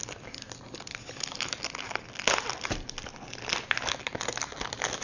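Product packaging being unwrapped by hand: irregular crinkling of the wrapping with a few sharper crackles about halfway through.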